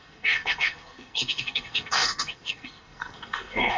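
Typing on a computer keyboard: a few sharp key clicks, then a quick irregular run of keystrokes, then a few more scattered taps.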